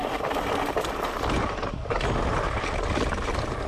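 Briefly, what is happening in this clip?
An electric scooter on the move: heavy wind rumble on the microphone mixed with tyre noise and scattered knocks and rattles.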